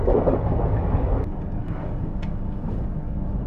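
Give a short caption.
Passenger train running on the rails, a loud rumble with the wheels clattering over the track.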